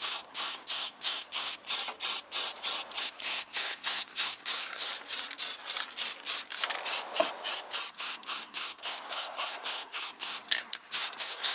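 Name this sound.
spray can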